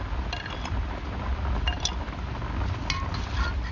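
Shredded banana stem and carrot being tossed by hand in a stainless-steel basin, with a few light clinks of a spoon against the metal, over a steady low rumble.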